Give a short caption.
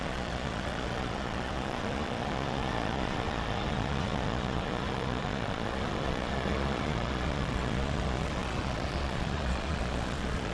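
Twin-engine wide-body jet airliner at takeoff power, rolling down the runway and lifting off.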